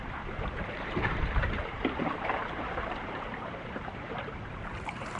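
Small waves lapping and splashing against breakwater rocks, with wind buffeting the microphone; it swells a little between a half and one and a half seconds in.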